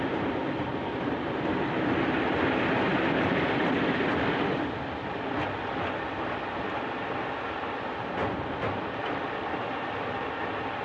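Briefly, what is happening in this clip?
Kärcher automatic car wash brushes spinning over the car, bristles slapping and rattling against the body and glass with water spraying, heard from inside the car.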